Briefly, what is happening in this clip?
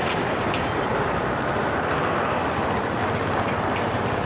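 Passenger express rolling away along the track: a steady rumble of coach wheels with scattered clicks over the rail joints.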